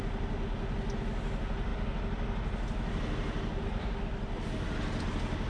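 Semi-truck diesel engine running steadily at low revs, a constant low drone while the tractor-trailer reverses slowly into a loading dock.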